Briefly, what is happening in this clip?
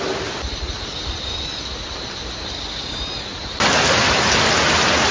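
Rain falling steadily on tropical garden foliage.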